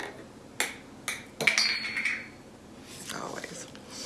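A few short, sharp clicks and mouth noises as a plastic bottle of cranberry juice is handled and drunk from.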